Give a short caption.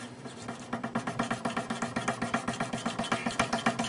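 Utility knife blade sawing back and forth through glued wooden dowels, cutting them off: a fast, rasping scrape in long runs with short pauses between.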